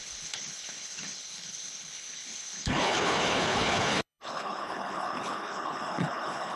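Fire Maple Fixed Star 2 gas canister stove hissing. About three seconds in, a sharp click comes, then a louder rushing hiss for about a second that breaks off abruptly. After that the burner runs with a steady hiss under its heat-exchanger pot.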